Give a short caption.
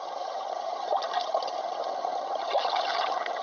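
Shallow seawater sloshing and gurgling around a camera held at the sea surface, a muffled steady wash.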